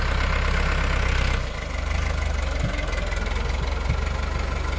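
New Holland TT75 tractor's diesel engine running steadily, settling to a slightly quieter idle about one and a half seconds in.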